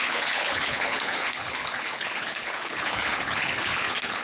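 A large crowd applauding, many hands clapping together, loudest at the start and easing off a little after a second or two.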